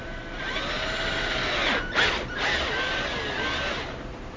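A hand-held power drill runs a 5/16-inch bit through a soft plastic motorcycle fork guard, starting about half a second in and stopping near the four-second mark. Its pitch rises and falls as the bit cuts, with a brief louder moment a little past the middle.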